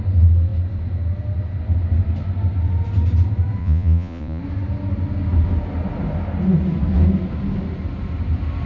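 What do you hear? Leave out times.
M8D Stadtbahn light-rail car heard from inside, pulling away and gaining speed: a steady low rumble of wheels on rails with the traction drive's whine rising in pitch.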